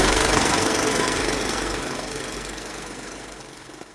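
Steady machine-like noise with a low hum, fading out gradually to near silence.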